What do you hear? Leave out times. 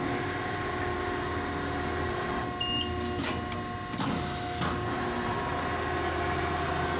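Strippit Super 750 SG 44-ton hydraulic punch fabricator running a CNC program: a steady hydraulic hum under a series of sharp punching knocks, with four stretches of rushing noise.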